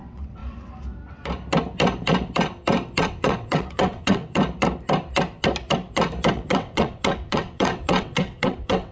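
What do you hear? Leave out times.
Handsaw cutting cross kerfs into a black and white ebony blank, in quick steady rasping strokes with two brief pauses.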